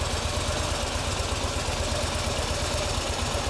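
Harley-Davidson V-twin motorcycle engine running steadily on the move, its firing pulses thudding evenly under a constant rush of wind.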